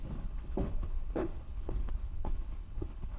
unfortuntely still not visible onthis google map, the laké has changed a lot. the water is now much higher and there is a promenade around the whole lake including several plattforms for boats. here I am walking on one of it coming from the stone floored lake side path.
soundmap d - social ambiences and topographic field recordings